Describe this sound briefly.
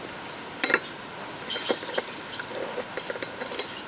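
Skeleton key in the keyhole of an 1890s brass ice box lock.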